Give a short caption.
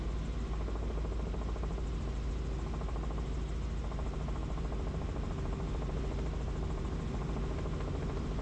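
Helicopter engine and rotor running steadily, a loud, even rumble with a constant low hum.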